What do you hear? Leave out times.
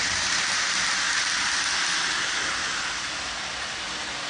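N gauge model trains running on the track: a steady whir of small locomotive motors with the hiss and rattle of wheels on rail.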